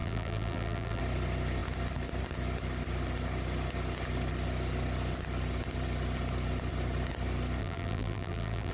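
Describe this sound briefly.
Miller Bobcat 225 engine-driven welder/generator running steadily under the load of a stick-welding arc, with the arc's crackle and hiss over the engine note.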